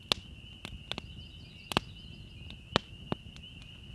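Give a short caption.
Spring peepers calling in a steady high chorus.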